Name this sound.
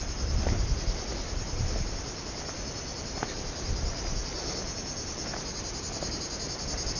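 insects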